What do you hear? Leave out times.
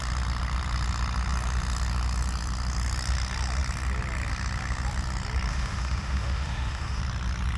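Tractor engine running steadily at a tractor pull.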